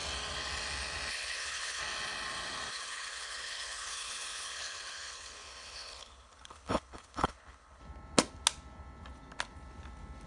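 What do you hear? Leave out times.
Konica POP AF-200 compact film camera: a few sharp clicks and a brief motor whir.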